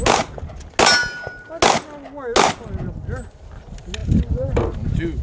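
Four pistol shots from a Glock 30 subcompact in .45 ACP, fired at an even pace about three-quarters of a second apart, with a steel target ringing after the second hit.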